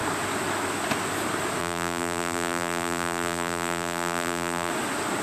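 Muddy floodwater rushing past in a steady, even torrent.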